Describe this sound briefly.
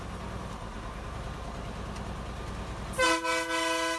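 Heavy truck's diesel engine running on the move, heard from inside the cab.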